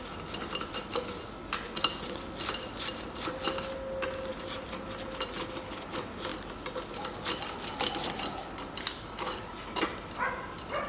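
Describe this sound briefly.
Hand tool working the cylinder-head bolts of an air compressor: scattered light metallic clicks, clinks and scrapes of steel tool on bolt heads and the metal head.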